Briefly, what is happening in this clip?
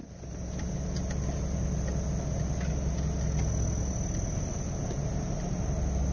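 2001 Subaru Legacy GT's engine running low and steady as the car creeps along a rough trail.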